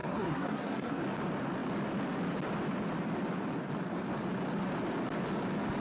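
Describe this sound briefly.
Mascletà firecrackers going off in a dense barrage.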